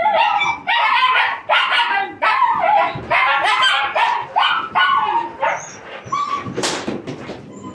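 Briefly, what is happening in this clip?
A litter of high-drive working-line puppies barking, yipping and whining all at once, many voices overlapping, as they jump and tug at a rag.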